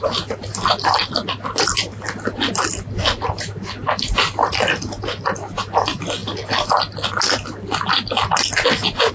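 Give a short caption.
Close-miked mouth sounds of eating.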